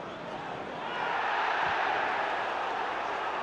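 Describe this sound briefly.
Football stadium crowd.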